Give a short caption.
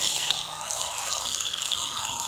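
Water poured in a stream into an aluminium pot full of boiled eggs, splashing steadily.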